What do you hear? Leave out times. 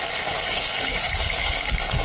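Food dropped into hot oil in a kadai, sizzling loudly the instant it goes in and frying on steadily.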